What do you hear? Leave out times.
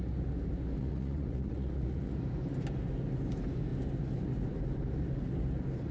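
Car driving on a wet road, heard from inside the cabin: a steady low engine hum with tyre noise, and a few faint clicks.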